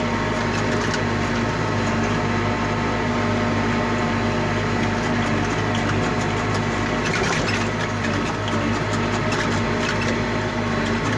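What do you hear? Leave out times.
Case tractor engine running steadily under load while pulling a 44-disc harrow through tilled ground, with a few sharp clanks now and then.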